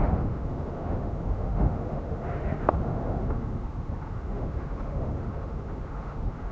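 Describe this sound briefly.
Wind buffeting the camera microphone outdoors.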